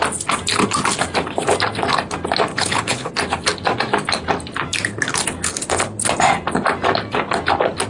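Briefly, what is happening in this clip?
Close-miked chewing of spicy sauced seafood.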